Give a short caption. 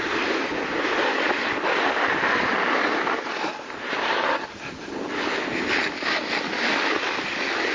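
Steady rushing and scraping of skis sliding over hard-packed groomed snow, mixed with wind buffeting the microphone as the filming skier moves downhill.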